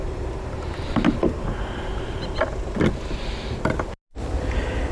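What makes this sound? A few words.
pliers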